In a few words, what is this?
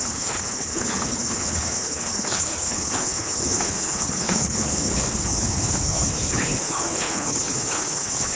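insects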